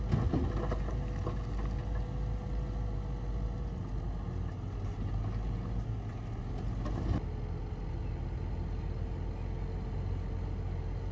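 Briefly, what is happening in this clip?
Heavy diesel earthmoving machinery running steadily.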